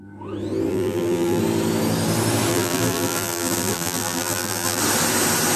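Philips Marathon FC9205 canister vacuum cleaner switched on, its motor spinning up with a rising whine over about a second, then running steadily with a hum and an airy hiss. This is its normal, unobstructed running sound, sucking well. A short knock comes near the end.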